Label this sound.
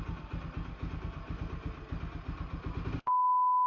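motorcycle engine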